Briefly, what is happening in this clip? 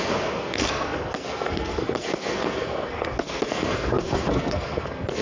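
Fireworks display fired without mortar shells, in a continuous rapid volley.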